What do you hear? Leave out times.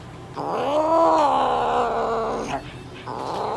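Black-and-white Japanese domestic cat yowling in protest while restrained.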